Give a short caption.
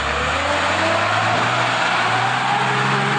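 Four-wheel-drive engine revving hard under load.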